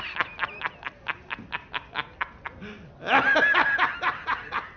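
Laughter in a run of quick, evenly spaced bursts that fade away, then louder again about three seconds in.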